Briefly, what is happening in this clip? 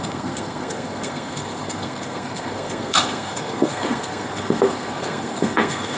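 Model hot-air engine running with its belt-driven model machinery.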